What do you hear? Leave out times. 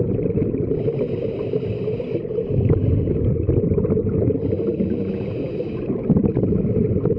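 Scuba diver breathing through a regulator underwater.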